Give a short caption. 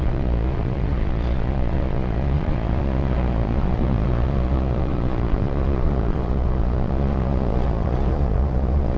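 A car driving at a steady speed: a continuous low engine hum under even road and tyre noise.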